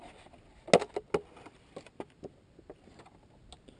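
Wiper blade packaging and small plastic adapter parts being handled: a sharp click just after the start, another few clicks about a second in, then scattered light ticks and rustles.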